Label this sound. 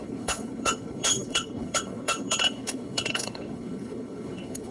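hammer on anvil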